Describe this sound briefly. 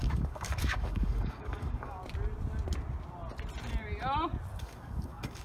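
Footsteps on parking-lot pavement with scattered knocks, over a steady low rumble of wind on the microphone.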